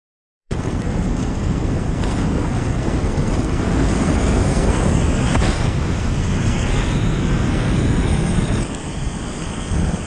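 Whitewater rapids rushing loudly and steadily around a kayak, with water and wind buffeting the microphone. It starts abruptly after about a second of silence.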